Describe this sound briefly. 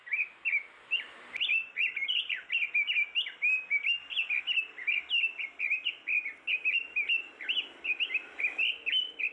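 Red-billed leiothrix (Pekin robin) singing a fast, near-continuous run of chattering, warbled whistled notes.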